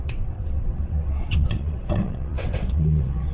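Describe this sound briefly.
Small screwdriver turning a screw out of a plastic LED night light, with scattered faint clicks and ticks of the tool and screw.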